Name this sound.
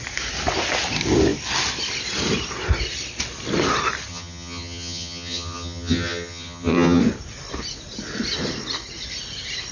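cattle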